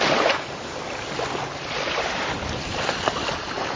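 Surf washing on the beach, with wind on the microphone. A louder rush of noise in the first half second gives way to a steady, lower wash.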